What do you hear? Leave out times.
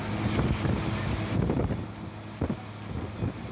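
Bus driving along a road, heard from inside at an open window: the engine runs with a steady hum under rushing wind, and the body knocks and rattles over the road surface.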